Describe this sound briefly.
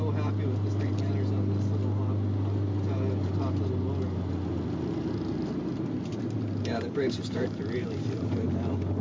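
1983 VW Rabbit GTI's engine and big exhaust droning steadily at low rpm while cruising, heard from inside the cabin.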